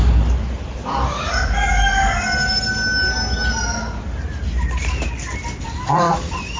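A rooster crowing once, one long call of about three seconds. A brief, louder sound follows a couple of seconds later.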